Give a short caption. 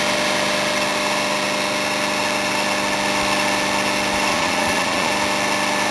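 Homemade iron-core axial flux pulse motor running steadily: a continuous mechanical hum made of several steady tones, which shift slightly in pitch a few times.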